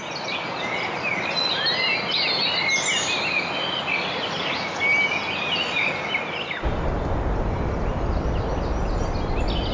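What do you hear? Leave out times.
A chorus of birds chirping and calling, fading in from silence.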